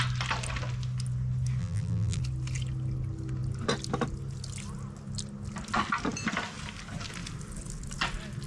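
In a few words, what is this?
running water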